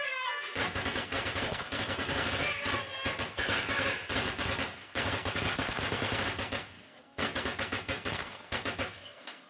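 Rapid automatic gunfire, like a machine gun: one long burst of shots, then a shorter burst after a brief gap about seven seconds in. A short shout comes just before the firing starts.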